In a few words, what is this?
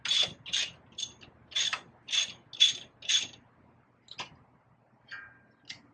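ratchet wrench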